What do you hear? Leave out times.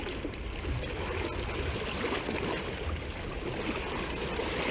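Small sea waves washing and sloshing over the rocks of a breakwater at the water's edge, a steady splashing wash.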